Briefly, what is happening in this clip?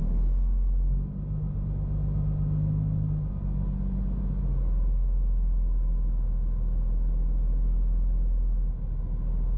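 Straight-piped Cummins diesel of a Peterbilt 379 semi idling steadily.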